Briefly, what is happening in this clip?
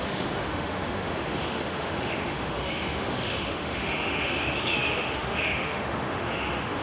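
Wild songbirds chirping, many short high notes in quick succession, over a steady background hiss of outdoor noise.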